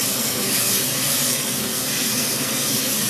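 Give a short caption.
Oxy-acetylene torch flame hissing steadily as it heats a metal rod for bending.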